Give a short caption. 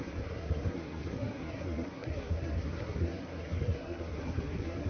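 Steady low rumbling background noise with a fluctuating bass, without clear events.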